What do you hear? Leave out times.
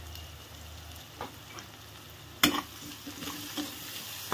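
Chopped onions with curry leaves sizzling steadily in hot oil in a kadhai.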